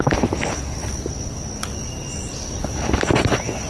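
Footsteps on forest-floor litter in two short spells, at the start and again about three seconds in, over a steady high-pitched insect call.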